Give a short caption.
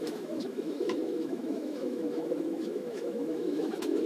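Many domestic pigeons cooing together, their overlapping coos going on without a break. A few sharp clicks.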